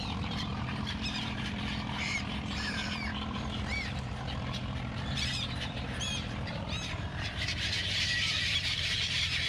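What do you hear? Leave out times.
A flock of gulls squealing and calling as they crowd in for thrown bread, over a steady low mechanical hum.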